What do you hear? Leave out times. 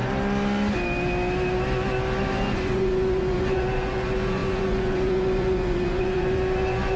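Porsche 997 GT+ rally car's flat-six engine at full attack.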